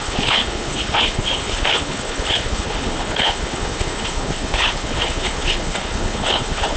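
Hairbrush stroking through damp, thick natural hair: about a dozen short, scratchy brushing strokes at uneven intervals.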